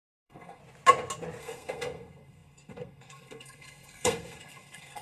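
A metal spatula knocking and scraping against a steel wok as wet rice in chicken broth is stirred and tipped out, with liquid pouring. There are several sharp clanks, the loudest about a second in, over a low steady hum.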